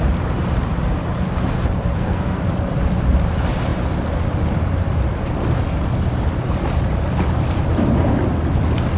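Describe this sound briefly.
Low, steady drone of a passing general cargo ship's diesel engine, with water rushing along the hull and gusts of wind on the microphone.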